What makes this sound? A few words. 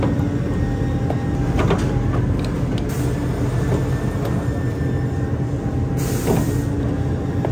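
lasting machine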